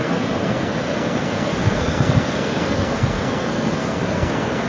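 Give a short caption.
Heavy surf from a hurricane swell breaking on a beach: a loud, steady rush of crashing and churning water.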